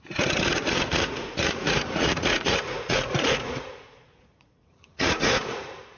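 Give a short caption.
Air impact wrench hammering on a stubborn bolt in a crawler dozer's undercarriage, in three bursts.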